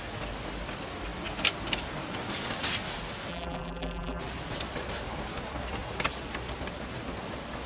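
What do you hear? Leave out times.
Scattered light clicks and taps of bamboo slats and wire being handled as the slats are tied onto a wooden frame, over a steady faint background hiss and low rumble.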